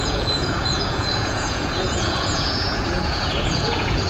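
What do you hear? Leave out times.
Stand mixer motor running steadily as it mixes bread dough, with a strong low hum.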